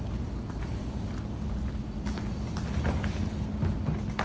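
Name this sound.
knock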